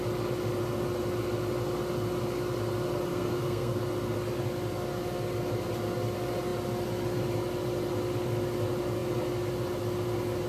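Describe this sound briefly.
Wood lathe spinning a grapevine and copper leaf pen blank.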